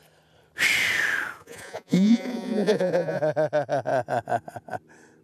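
A man's voice: a sharp breathy exhale about a second in, then a long drawn-out cry that breaks into quick, rhythmic laughing pulses and dies away about five seconds in.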